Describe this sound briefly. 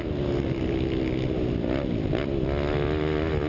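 Pit bike engine being ridden hard, revs climbing and dropping again and again through gear changes and corners, heard up close from the rider's helmet.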